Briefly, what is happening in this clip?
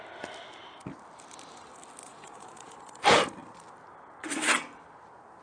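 Metal pizza peel scraping against the hot baking surface of a gas broiler as a pizza is slid in and out.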